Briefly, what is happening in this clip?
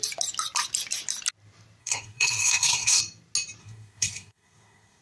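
Metal fork clinking and scraping against a ceramic bowl of beaten egg in quick repeated taps, as a ball is rolled through the egg.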